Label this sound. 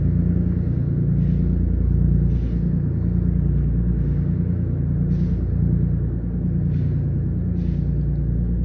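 boat engine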